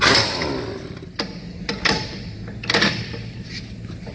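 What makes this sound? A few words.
air jack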